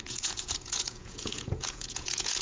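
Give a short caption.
Foil wrappers of Panini NHL Certified hockey card packs crinkling in the hands and being torn and cut open, in repeated bursts of crackle.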